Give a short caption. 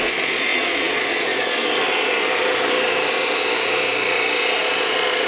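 Abrasive chop saw spinning up with a rising whine.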